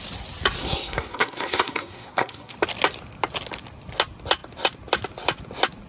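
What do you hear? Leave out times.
Kitchen knife chopping food on a cutting board.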